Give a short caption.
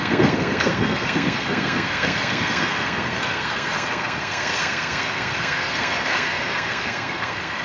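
Freight train boxcars rolling past at trackside, their steel wheels clicking fast and evenly over the rail joints over a steady rumble.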